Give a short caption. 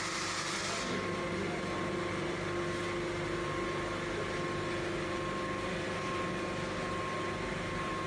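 Machinery of a melamine lamination hot press line running: a steady hum with several held tones.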